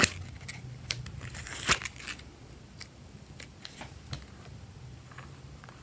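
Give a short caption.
Soft clay being pushed out of a flexible plastic mould by hand.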